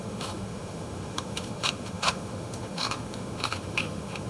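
Thin aluminum sheet from a drink can crinkling and clicking faintly as it is handled, in irregular scattered clicks.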